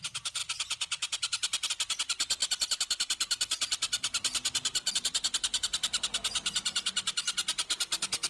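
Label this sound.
dollarbird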